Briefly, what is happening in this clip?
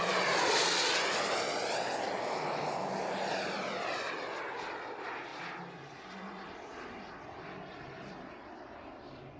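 Jet turbine of a large-scale radio-controlled F-104 Starfighter model in a fast flypast.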